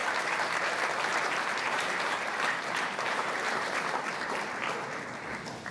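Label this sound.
applause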